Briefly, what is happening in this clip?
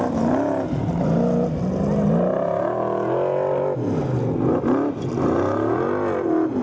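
Formula Offroad buggy's engine revving hard under load on a steep sand climb, its pitch sweeping up and down again and again.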